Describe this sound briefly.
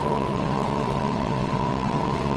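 Interior of a Sydney Trains Waratah electric double-deck carriage under way: a steady rumble of wheels on track.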